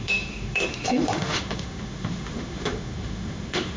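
A measuring spoon clinking twice against the rim of a large ceramic mug with a short ring, as tablespoons of flour are tapped in, and one more sharp click near the end.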